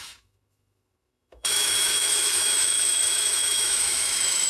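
Power drill running steadily as it drills holes in an aluminium mounting plate. It stops just after the start, starts again about one and a half seconds in, and its pitch dips slightly near the end as it slows.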